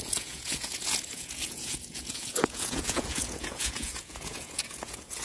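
Goats biting and tearing at dried sunflower heads: dry, irregular crunching and crackling of brittle plant matter.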